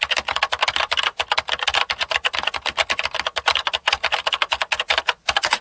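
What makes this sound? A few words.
clicking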